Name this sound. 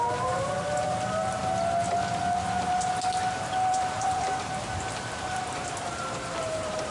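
warning siren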